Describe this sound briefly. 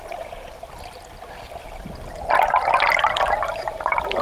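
Underwater sound of a diver in a rocky cave: a few sharp knocks early on.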